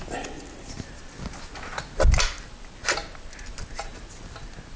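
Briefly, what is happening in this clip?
Motorcycle front fork tube clunking and scraping against the fork clamp as it is worked up through it, with scattered metallic knocks and clinks.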